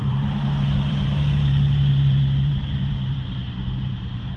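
An engine droning at a steady pitch, growing louder to a peak about two seconds in and then fading, with a hiss over it.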